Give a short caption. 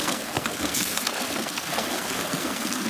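Garden hose on its jet-stream setting spraying a steady stream into pool water, an even splashing hiss.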